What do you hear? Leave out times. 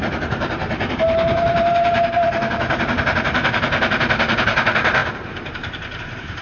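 Steam locomotive whistle, a steady pitched tone blown repeatedly.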